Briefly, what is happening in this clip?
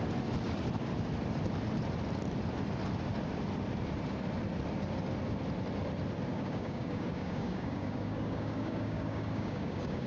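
Steady wind rush on the microphone while riding a 2018 Honda Forza 300 scooter at speed, with the single-cylinder engine's drone underneath. The exhaust, fitted with a baffle insert, runs quiet.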